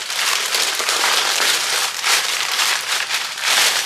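Packaging crinkling and crackling as a small item is unwrapped by hand, with a louder crackle about three and a half seconds in.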